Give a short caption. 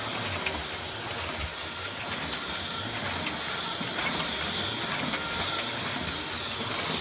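Automatic mask-making machine running: a steady mechanical hiss and low hum, with a few light clicks scattered through.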